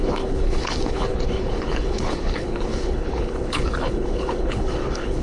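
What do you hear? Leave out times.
Close-miked chewing and smacking of crispy fried fish and fried rice: irregular wet mouth clicks and crunches, over a faint steady hum.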